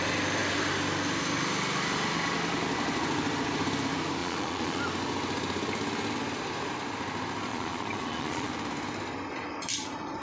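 Steady street traffic noise with a low engine hum, and a single sharp knock near the end, with a fainter one just after.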